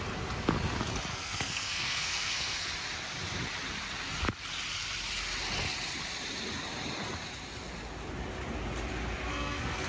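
City street noise on a snowy road: a steady rush of passing traffic with wind buffeting the microphone. Two sharp knocks break through, about half a second in and just under four and a half seconds in.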